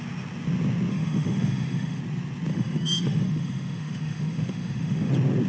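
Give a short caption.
Wind buffeting the outdoor nest camera's microphone.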